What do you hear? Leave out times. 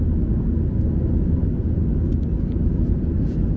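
Steady low roar inside the cabin of a Boeing 737-800 in flight above the clouds: the noise of its CFM56 engines and the airflow over the fuselage.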